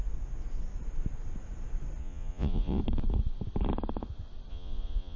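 Spinning reel being cranked: a rapid whirring tick, loudest a little past the middle, over a low steady rumble.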